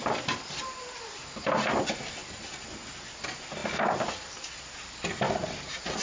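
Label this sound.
wood striking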